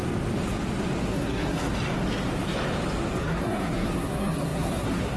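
Commuter train running at a station platform: a steady low rumble, with surges of hiss about one and a half to two and a half seconds in and again near the end.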